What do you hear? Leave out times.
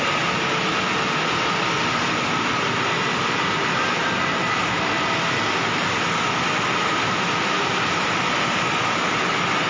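Bombardier (Alstom) Innovia ART 200 linear-induction-motor light-metro train pulling into the platform and standing with its doors open: a steady, even rush of train and station noise with a constant high tone.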